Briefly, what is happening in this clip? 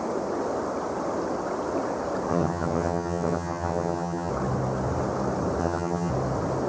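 Steady background ambience of an outdoor diving venue on a broadcast: an even rushing noise with no distinct events.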